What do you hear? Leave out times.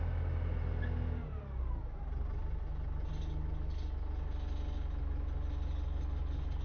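Tractor engine running, heard from inside the cab.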